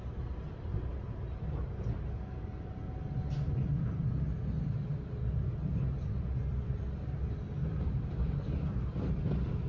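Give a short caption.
Inside a PATH PA5 rapid-transit car running along the track: a steady low rumble of the wheels, with scattered clicks and knocks from the wheels on the rails.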